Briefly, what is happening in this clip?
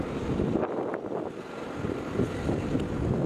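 Wind buffeting the microphone: a gusty low rumble that rises and falls throughout.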